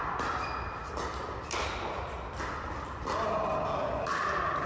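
Pickleball paddles striking the hard plastic ball: a string of sharp pops at irregular intervals, each echoing in a large indoor hall.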